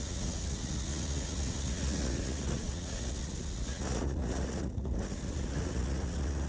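Freefall wind rushing loudly over a helmet-mounted camera's microphone, a steady roar of wind noise. The high hiss drops out briefly twice, around four and five seconds in.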